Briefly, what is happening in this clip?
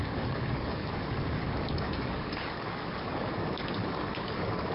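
Steady rain falling, with many sharp separate ticks of drops striking a hard surface.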